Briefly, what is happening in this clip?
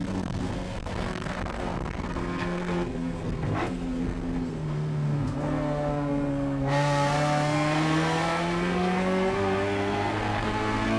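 Spec Miata race car's four-cylinder engine under hard driving, heard from inside the cabin.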